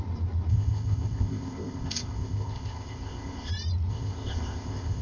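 Steady low cabin rumble of a Boeing 737 MAX 9 taxiing after landing, its engines at idle and its wheels rolling along the taxiway. A single sharp click comes about two seconds in, and a brief high squeak a little past the middle.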